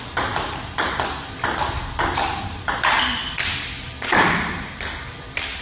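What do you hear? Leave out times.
Table tennis rally.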